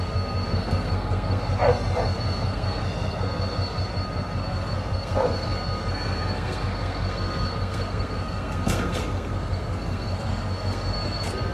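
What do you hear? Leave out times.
071 class diesel locomotive's General Motors EMD V12 two-stroke engine running with a steady throbbing beat as it slowly hauls a rake of empty timber wagons, with several short wheel-flange squeals and a few sharp clanks from the wagons.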